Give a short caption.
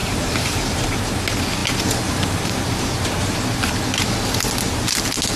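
Trading card packs and cards being handled: scattered faint clicks and rustles.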